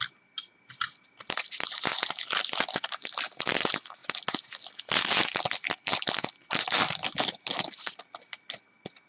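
Baseball card pack wrapper crinkling and being torn open by hand, a run of crackling with louder tearing about five and six and a half seconds in.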